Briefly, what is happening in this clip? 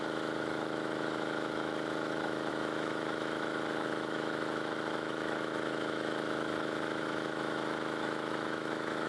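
Four-stroke 6.5 hp petrol engine of a WP 30 water pump running steadily at a constant speed.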